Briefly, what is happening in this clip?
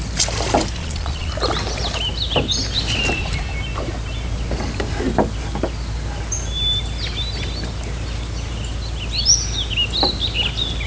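Outdoor ambience.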